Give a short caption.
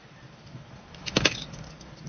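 Utility knife blade shaving and scraping the edges of a small popsicle-stick frame: scattered small clicks and scrapes.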